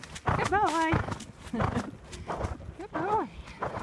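A Thoroughbred's hoofbeats on a dirt trail covered in dry leaves, irregular strikes throughout. A rider's voice comes in twice, about a second in and again near the end, in short words that rise and fall.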